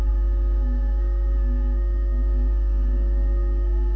Under the pylons, Waterloo Meadows, Reading, Reading, Reading, UK - Electromagnetic hum
I wanted to hear the electricity that makes all this possible - that makes recording sounds and uploading them to aporee and sharing them online etc. etc. into a feasible thing. I took an electric pickup coil and walked underneath the nearest accessible pylon to my home. You can hear in the recording that I am walking under and around the cables of the pylon; the loudest sounds are when I am standing directly beneath the wires. It's amazing to think of how this sound imbricates all our gadgets and the landscape.